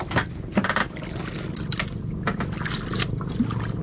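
Small outrigger fishing boat's engine running steadily with a low hum, under scattered light clicks and knocks from fishing line being handled on board.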